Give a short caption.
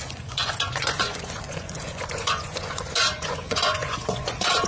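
Hands rubbing and kneading marinade into a whole raw chicken in a stainless steel bowl, in irregular wet rubbing sounds.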